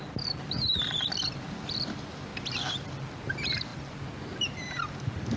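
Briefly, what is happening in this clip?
Cockatiel chicks squeaking and peeping in the nest box: short, high, scattered chirps.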